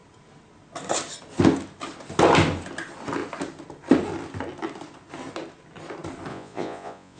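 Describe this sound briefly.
A small kitchen knife slits the tape and cardboard of a product box, which is turned over and set against a wooden tabletop.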